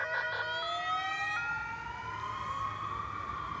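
Emergency vehicle siren on the street: a brief choppy stretch of high tones, then a slow wail rising in pitch over about three seconds, over a low rumble of traffic.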